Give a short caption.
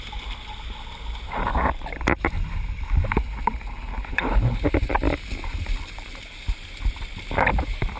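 Wind buffeting a body-mounted camera's microphone while a strapless kite surfboard planes over choppy water, with water rushing past.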